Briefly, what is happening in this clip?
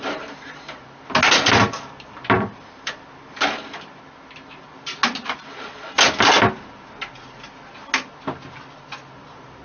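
A cat knocking and scrabbling against a computer tower and a curtain.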